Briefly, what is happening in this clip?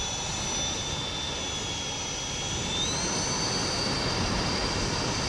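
An electric RC thrust fan spins up to a high whine and keeps running with a loud rush of air. Its pitch sags slightly.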